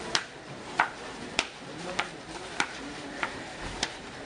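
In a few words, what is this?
swim fins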